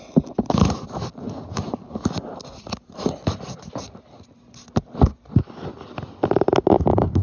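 Handling noise: irregular scrapes, scratches and knocks as the recording phone is moved about, ending in a fast run of clicks over the last second or so.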